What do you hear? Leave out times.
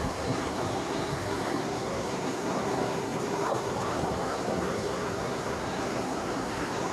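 Steady outdoor background noise with faint, scattered insect chirps.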